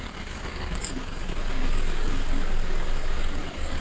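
Steady low rumble with faint bubbling from a pan of fish curry gravy simmering on a gas stove, and a small click about a second in. The rumble grows louder about two seconds in.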